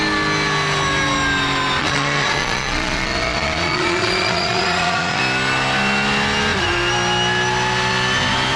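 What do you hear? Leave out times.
Porsche 911 GT3 Cup (992) race car's flat-six engine heard from inside the cockpit at racing speed. The note falls as the car slows for a corner.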